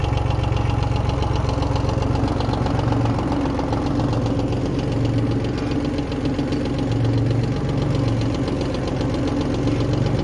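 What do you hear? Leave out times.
Ford 1910 tractor's three-cylinder diesel engine running steadily while plowing, heard from the driver's seat.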